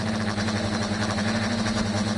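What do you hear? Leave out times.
Tricopter's electric motors and propellers humming steadily at close range from the onboard camera.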